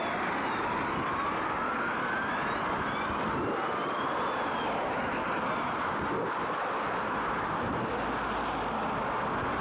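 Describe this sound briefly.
UK police car sirens sounding over traffic noise.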